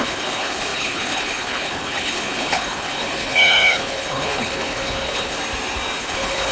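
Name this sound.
cat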